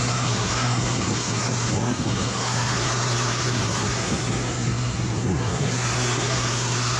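Engine of a motorized outrigger fishing boat running steadily at a constant pitch under way, with the rush of water and wind over it.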